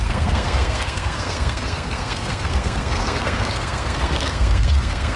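Sea water washing and splashing among shore rocks, a steady rushing hiss with small crackles, with wind rumbling on the microphone.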